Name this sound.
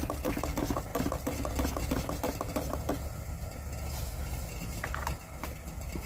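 spoon stirring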